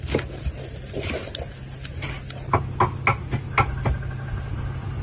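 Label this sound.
knife chopping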